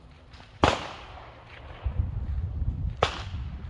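Two gunshots on a shooting range, one about a second in and another about two and a half seconds later, each a sharp crack with a short tail.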